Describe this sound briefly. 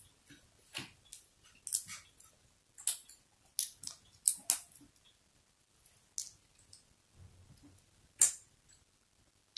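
Small plastic Lego pieces clicking as they are handled and pressed together.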